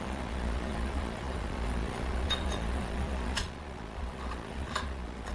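Three light metallic clinks as the parts of a Ford nine-inch differential, the ring-gear carrier and its bearing races, are handled and fitted together, over a steady low hum.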